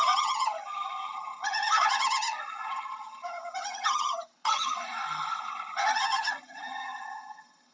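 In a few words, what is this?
loon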